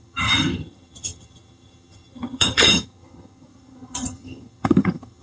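Stainless steel kitchen utensils clinking and knocking against each other and the counter: a scattering of separate clicks and clinks, the loudest a sharp metallic strike about two and a half seconds in.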